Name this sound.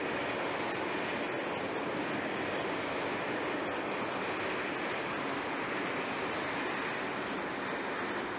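train horn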